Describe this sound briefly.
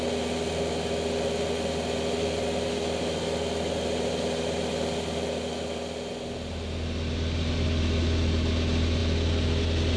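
Single-engine light airplane's piston engine and propeller droning steadily in cruise, heard from on board.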